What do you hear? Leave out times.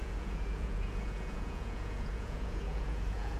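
Boat engine running steadily on the water, a constant low drone.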